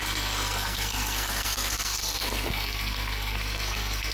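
Koi pond water running and trickling steadily, with a low steady hum underneath.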